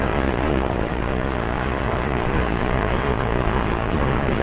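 Steady city-street ambience made up mainly of road traffic running past.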